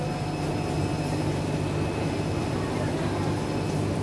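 Live-fish tanks with aeration running: a steady low hum from the pumps and the bubbling, churning water.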